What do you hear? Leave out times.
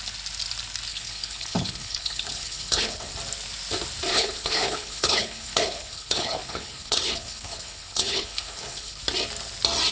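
Minced garlic and shallots sizzling in hot oil in a wok, with a metal spatula scraping and knocking against the wok in spells of stirring.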